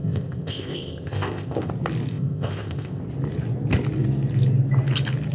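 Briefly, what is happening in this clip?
Silicone spatula stirring a creamy macaroni and vegetable salad in a plastic tub: wet squishing and crunching of shredded cabbage and pasta, with occasional light knocks. A low steady hum runs underneath.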